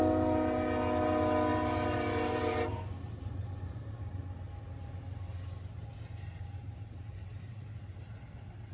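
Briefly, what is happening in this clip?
Freight train passing: a CSX diesel locomotive's engine rumble builds as it approaches.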